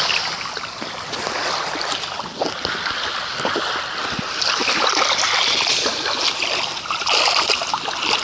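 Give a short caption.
Small waves lapping and washing on a sandy shoreline, a steady splashy hiss with scattered little splashes.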